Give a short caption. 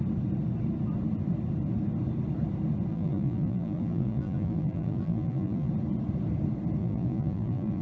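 Steady low drone of an airliner cabin at cruise: engine and airflow noise heard through the fuselage, unchanging throughout.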